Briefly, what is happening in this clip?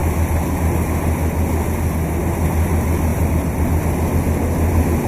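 A boat's engine running steadily with a low rumble, under a haze of water and wind noise.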